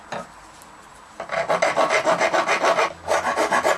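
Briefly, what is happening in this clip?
Hand file rasping on an oak knife handle with metal rivets, in quick strokes.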